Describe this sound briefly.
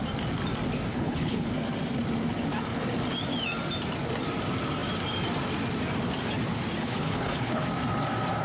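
Children's fairground ride of small trucks and cars running around its rail track: a steady rumble of wheels and drive.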